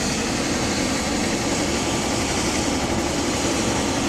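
Steady mechanical drone with a high hiss, even in level throughout.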